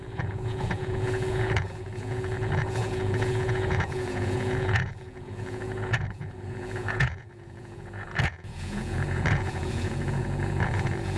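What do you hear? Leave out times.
Bass boat's outboard motor running at speed over choppy water, with rushing wind and spray noise over a steady engine tone. The sound dips briefly several times.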